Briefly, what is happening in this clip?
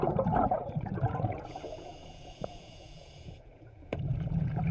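Scuba divers breathing through their regulators underwater, heard through the camera housing.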